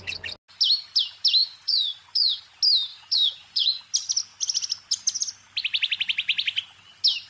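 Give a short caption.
Birds calling and singing, several different kinds in turn with abrupt changes between them.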